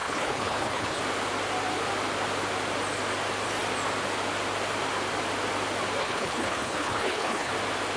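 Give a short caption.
Steady rushing of flowing water, an even noise that does not change.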